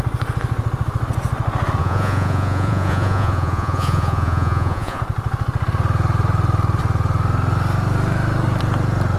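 KTM 250 Duke's single-cylinder engine running steadily as the motorcycle is ridden through mud. The engine note drops briefly about four and a half seconds in, then picks up again.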